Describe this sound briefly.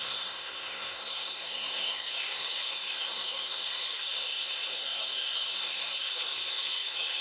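Brazing torch flame hissing steadily while it heats copper refrigerant line joints on a new hermetic compressor.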